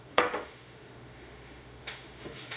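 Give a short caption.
A series of sharp knocks and clacks as a frosted glass jar, a wooden box and a plastic lighter are picked up and set down on a wooden table.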